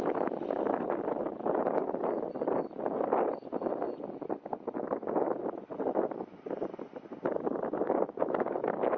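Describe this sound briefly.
Road train engine and tyre noise. A distant truck is heard through gusty wind on the microphone.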